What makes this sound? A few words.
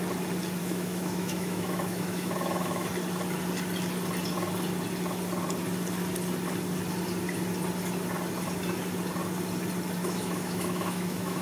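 kitten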